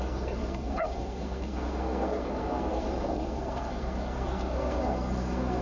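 Steady low hum under a faint outdoor background, with one short high squeak from a macaque about a second in.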